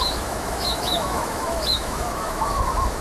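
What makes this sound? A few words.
birds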